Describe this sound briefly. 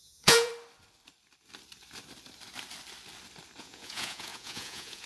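Air rifle shot.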